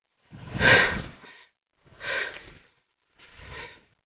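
A person breathing out heavily three times, about a second and a half apart, each breath fainter than the last.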